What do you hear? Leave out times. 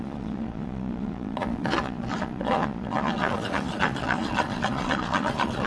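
A spoon stirring and scraping a thick, sticky slime mixture of glue, paint and flour around a plastic bowl.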